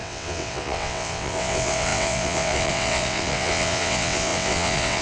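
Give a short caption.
Train running past a Japanese level crossing.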